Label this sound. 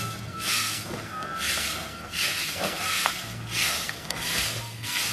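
broom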